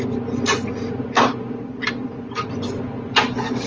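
Small sharp clicks and taps of metal toy-truck parts being handled and fitted together, about six in all, the loudest about one and a half seconds in, over a faint steady hum.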